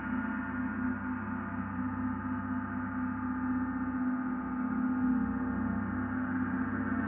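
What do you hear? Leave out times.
Large hanging gong played continuously with soft felt-headed mallets.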